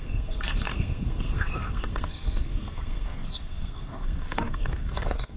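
Birds chirping: short, high calls in small groups every second or so, over a steady low rumble.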